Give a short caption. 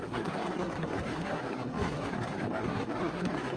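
Vaishali Superfast Express running along the track, heard from on board: a steady rumble of wheels on rails with clickety-clack over the rail joints.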